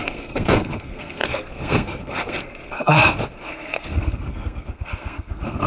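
Motorcycle engine running at low revs while the bike jolts over a rocky road, with irregular knocks and clatter. There is a loud brief burst about three seconds in, and after it an even, rapid low pulsing of the engine.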